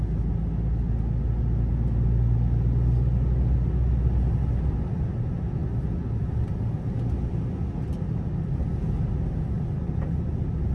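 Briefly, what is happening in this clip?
Road vehicle on the move: a continuous low rumble of engine and tyres, with the engine note strengthening and easing a little along the way.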